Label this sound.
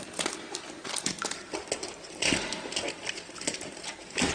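footsteps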